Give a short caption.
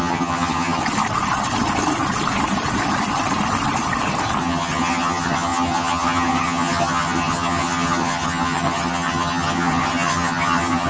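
Stream water rushing over rocks, a steady, unbroken rush with no let-up.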